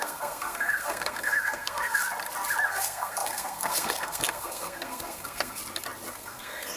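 Footsteps crunching through dry leaf litter, with a repeated short, pitched calling sound over them, like clucking.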